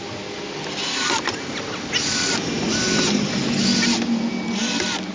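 Cordless drill driver driving screws into pallet boards in short bursts: about five brief whirs, each ending in a short whine as the motor stops.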